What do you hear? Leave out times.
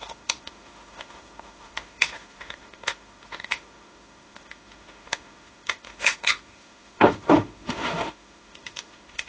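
Irregular small metal clicks and scrapes of a steel nut being threaded onto a bolt in a wooden handle and turned with pliers.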